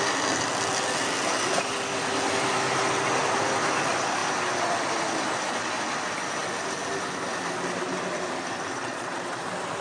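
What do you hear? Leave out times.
Model railway goods train running on the track: a steady whirr and rumble of wheels rolling on the rails, with a faint motor hum and a few light clicks.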